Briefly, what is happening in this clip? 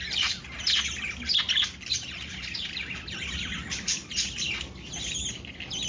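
A small flock of caged budgerigars chattering together.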